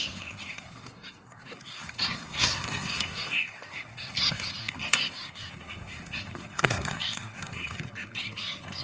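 Cage finches giving rapid runs of short, high chirps, with a single knock about seven seconds in.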